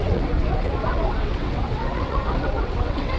海興海水游泳池, Keelung City - Seawater pool
Traffic Sound, Seawater pool
Keelung City, Taiwan, 2 August, ~16:00